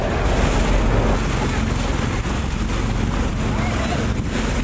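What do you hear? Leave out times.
A boat's motor running steadily under way, with wind buffeting the microphone.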